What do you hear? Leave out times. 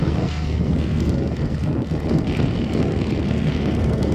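Half-VW engine and propeller of a Legal Eagle ultralight running at taxi power.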